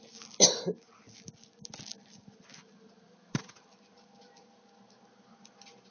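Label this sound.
cough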